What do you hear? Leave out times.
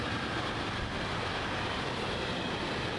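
Freight train hauled by a Siemens Taurus electric locomotive passing close at speed.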